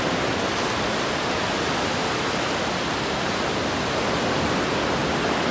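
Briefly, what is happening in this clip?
Steady, even rushing noise that holds level throughout, with no swells, strokes or clicks.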